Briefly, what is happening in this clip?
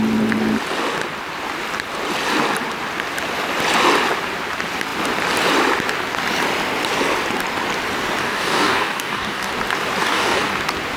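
Small lake waves lapping on a sandy shore with wind gusting.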